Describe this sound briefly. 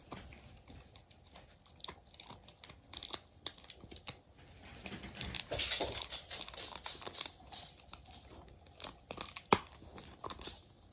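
A dog gnawing a chew bone held in a person's hand.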